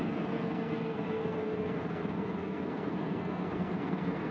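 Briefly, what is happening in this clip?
Custom off-road go-kart's engine running at low speed, a steady drone whose pitch drifts gently up and down with the throttle.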